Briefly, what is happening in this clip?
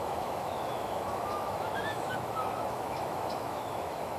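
Steady outdoor background hum with a few faint bird chirps.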